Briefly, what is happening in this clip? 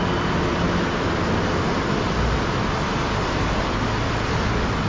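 Steady city traffic noise, a dense wash of road vehicles.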